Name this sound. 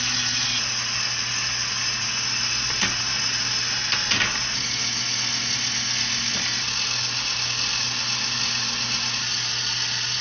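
lego gear mechanism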